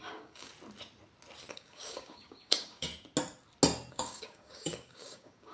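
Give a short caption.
Close-up chewing of egg-topped bread.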